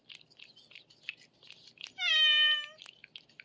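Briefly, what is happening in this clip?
A cat licking lickable treat paste from a squeeze tube, a steady run of small wet smacking and lapping clicks.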